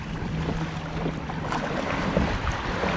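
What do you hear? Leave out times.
Water rushing and splashing along the hulls of a Hobie Adventure Island kayak-trimaran sailing, with wind buffeting the microphone.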